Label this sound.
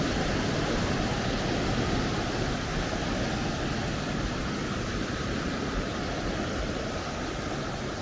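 waterfall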